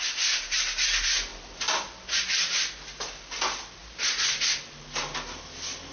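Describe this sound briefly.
Paintbrush scrubbing acrylic paint across a large stretched canvas.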